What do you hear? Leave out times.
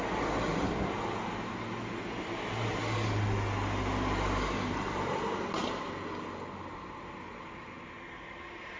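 Motor vehicles passing, their engine and road noise swelling and fading.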